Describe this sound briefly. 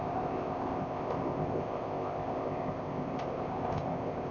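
Electric tram heard from inside the passenger car as it pulls away and gathers speed.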